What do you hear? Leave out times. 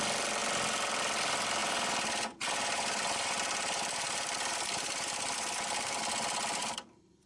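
Pneumatic impact wrench hammering as it drives a pinch bolt home to clamp the ball joint in the steering knuckle: two short blips.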